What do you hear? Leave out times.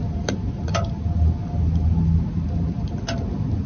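Firewood crackling in a small Soomloom MECA wood stove: faint, irregular snaps and pops, about a dozen, over a low steady rumble.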